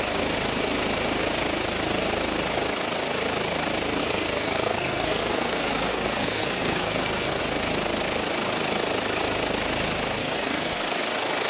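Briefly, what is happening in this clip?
Twin-turbine Eurocopter EC135 helicopter with a Fenestron tail rotor running on the ground with its main rotor turning, a steady loud rush of rotor and turbine noise with a thin high whine held over it.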